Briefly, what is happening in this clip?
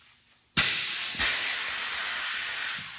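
Compressed air hissing through a pneumatic bait cutting machine's hand control valve as it is switched between positions.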